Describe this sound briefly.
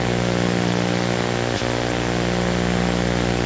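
Steady electrical hum with a stack of even overtones and a thin high whine, from an open videoconference audio line carrying no voice; the remote room's sound is not coming through.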